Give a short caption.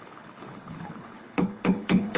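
A hammer striking a flat screwdriver wedged under a rear wheel hub's metal dust cap, sharp metallic taps in several runs of quick strikes with pauses between, driving the cap off to reach the axle nut for a wheel bearing replacement.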